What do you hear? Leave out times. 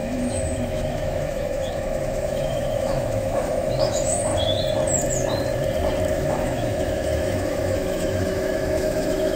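LGB G-scale model train running on a garden railway track, its motor and gearing giving a steady hum over a low rumble that grows louder as the train comes closer. Birds chirp a few times over it.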